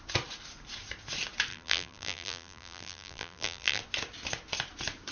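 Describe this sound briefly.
A deck of oracle cards being shuffled by hand.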